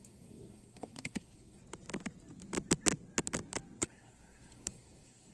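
A quick run of about a dozen sharp clicks and taps in the middle, with a couple more spaced out near the end, over a faint background hiss.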